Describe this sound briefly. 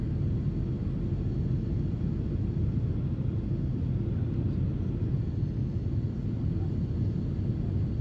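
Steady cabin noise inside an airliner on descent: a low rush of airflow and engine drone, with a faint thin steady whine above it.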